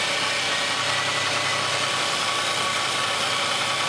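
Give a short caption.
CNC wood-turning lathe running: a steady, loud machine noise with a constant high whine.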